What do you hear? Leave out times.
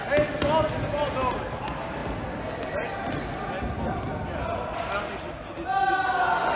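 Dodgeball players shouting and calling to one another in a large gym, with dodgeballs thudding and bouncing on the hard court floor.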